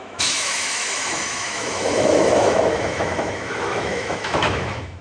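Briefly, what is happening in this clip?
JR West Series 201 train's pneumatic sliding doors closing.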